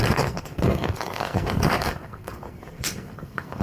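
Plastic bag crinkling and rustling as it is handled, in spells over the first two seconds, then a single sharp click about three seconds in.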